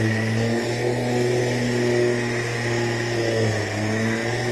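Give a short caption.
Random orbital sander running steadily while sanding a painted plastic bumper with 120-grit paper. It gives an even motor hum with a high whine and the hiss of the abrasive on the paint.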